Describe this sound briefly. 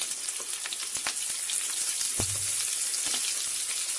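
Meat boti rolls deep-frying in hot oil: a steady sizzle full of small crackles and pops.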